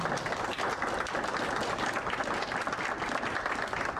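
A congregation applauding: many hands clapping steadily together.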